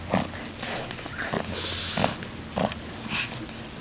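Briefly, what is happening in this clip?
Pugs growling as they tug at a plush toy, with short scattered scuffling sounds.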